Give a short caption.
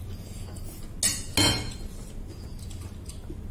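Tableware clattering.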